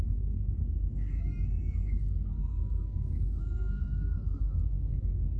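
Steady low rumble of road and engine noise inside a moving car's cabin. Two faint drawn-out tones sound over it in the middle, the second longer.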